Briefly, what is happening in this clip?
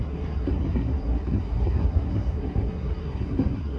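JR E231-series electric commuter train running on track, heard from inside the front car: a steady low rumble of wheels on rail.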